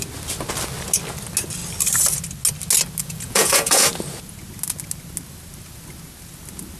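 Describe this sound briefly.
An eating utensil clinking and scraping against an iron griddle plate while scooping up pepper rice.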